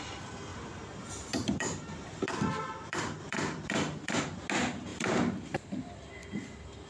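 Hammer driving nails into the timber of a wooden footing formwork box: about a dozen quick, sharp strikes starting about one and a half seconds in, then stopping.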